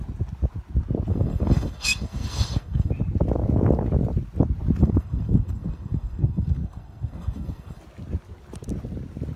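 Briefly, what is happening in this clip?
Wind buffeting the microphone in uneven low gusts over water slapping against the side of a small aluminum boat.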